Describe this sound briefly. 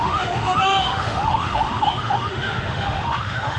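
Ambulance siren in a fast yelp.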